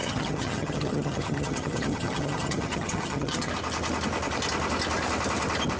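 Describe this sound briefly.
Sailboat's sail flapping and cracking as it luffs with the bow dead into the wind.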